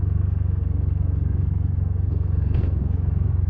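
Motorcycle engine running steadily at low road speed, heard from the bike, with a brief clatter about two and a half seconds in.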